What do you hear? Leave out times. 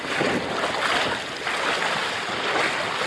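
Rushing water and a rider sliding down a Polin fibreglass body slide, with wind buffeting the microphone, the noise surging and dipping through the turns.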